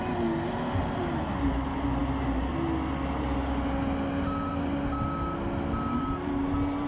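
John Deere compact track loader's diesel engine running and revving as it works dirt, its backup alarm starting to beep steadily about halfway through as it reverses.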